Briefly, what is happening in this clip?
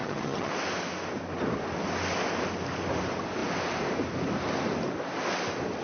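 Wind buffeting the microphone over choppy ocean waves on an open zodiac boat, with the outboard motor idling as a low steady hum underneath.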